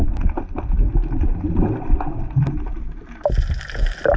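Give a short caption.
Seawater sloshing and splashing against a waterproof action camera at the surface, with low, irregular rumbling as the water buffets the housing.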